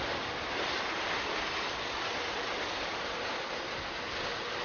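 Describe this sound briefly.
Four-wheel tram with trailers running along street track, its wheels rumbling and clattering on the rails.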